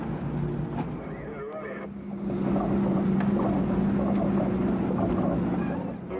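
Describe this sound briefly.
Jeep engine running at low speed while crawling off-road.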